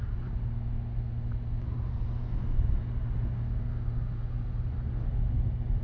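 Kawasaki Ninja 1000SX's inline-four engine running steadily at a constant, moderate cruising speed, with steady road noise.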